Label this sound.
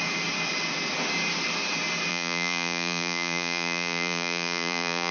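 machine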